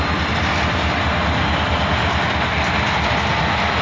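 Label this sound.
electric locomotive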